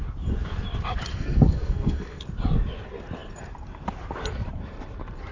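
Dogs close to the microphone making short vocal sounds, over a low rumble of wind on the microphone that is strongest at the start, with scattered sharp clicks.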